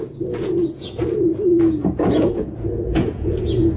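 A pigeon cooing over and over, a low hooting phrase repeated about twice a second, with a couple of sharp knocks about one and a half and two and a half seconds in.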